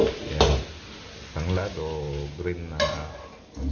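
A metal spoon scraping and knocking against a frying pan as sautéed beef offal is scraped out of it into a pot of broth, with sharp knocks about half a second in and again near three seconds.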